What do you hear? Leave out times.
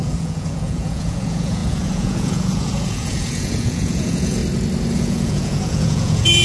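A procession of dune buggies driving past one after another on a dirt road.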